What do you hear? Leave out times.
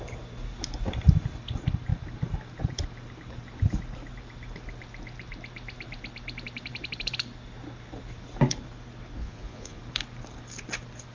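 Brake fluid being handled and topped off into a motorcycle rear brake reservoir cup.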